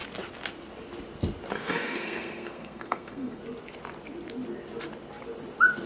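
Five-week-old Pomsky puppy giving one short, high squeak about five and a half seconds in, amid scattered light clicks and rustles of puppies being handled on a wooden floor and blanket.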